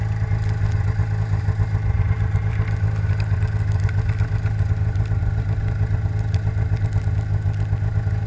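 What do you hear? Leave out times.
Arctic Cat ZR 500 snowmobile's two-stroke engine idling steadily while the sled sits stopped, with scattered faint ticks over the even engine note.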